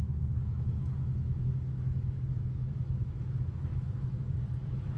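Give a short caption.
Steady low rumble of a car's engine and running gear heard from inside the cabin.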